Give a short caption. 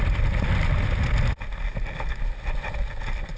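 A mountain bike riding over a muddy forest trail, heard through an action camera's microphone.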